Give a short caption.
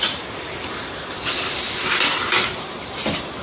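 Paper sticky notes being peeled off and handled on a poster board.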